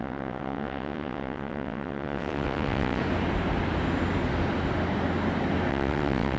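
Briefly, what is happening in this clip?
Distant jet noise from a Boeing 777-300ER's GE90 turbofan engines.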